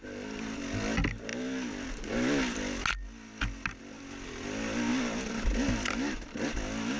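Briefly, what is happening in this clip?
Dirt bike engine running off-road, its pitch rising and falling as the throttle is opened and closed.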